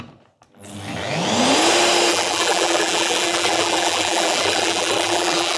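Plunge router switched on about half a second in, its whine rising for about a second to a steady full-speed run, for a final skimming pass to open up a tight dog hole.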